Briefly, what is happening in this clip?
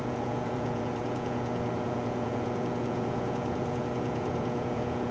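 A steady mechanical hum made of several fixed tones.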